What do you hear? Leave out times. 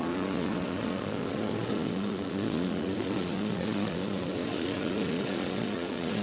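Chevrolet pickup mud racing truck's engine revving hard as it races through the mud, its pitch climbing and dropping over and over.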